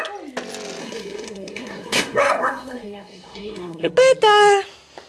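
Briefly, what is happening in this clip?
A dog barking several times in short, high calls.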